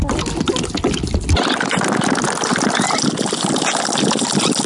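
Water pouring from a plastic one-gallon milk jug into a rubber chicken-water tub, splashing steadily as the nearly empty tub fills.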